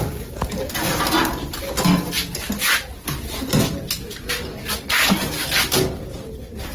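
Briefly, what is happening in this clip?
Scattered sharp clicks and knocks of kitchen work, with plastic snack bags crinkling as they are handled, and a few short low sounds in between.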